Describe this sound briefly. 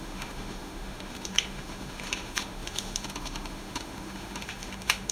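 Plastic pieces of a Pyraminx (pyramid-shaped twisty puzzle) clicking as its layers and tips are turned by hand, in irregular clusters of quick clicks over a steady background hiss.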